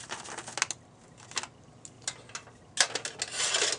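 Plastic colour gel crinkling and rustling as it is slid into a par can's metal gel frame. A few light clicks of handling come first, then a louder crinkle about three seconds in.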